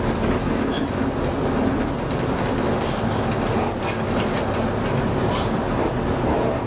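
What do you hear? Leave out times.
Small diesel shunting locomotive heard from inside its cab, running slowly along the line: a steady engine drone with occasional clicks of the wheels over the rail joints.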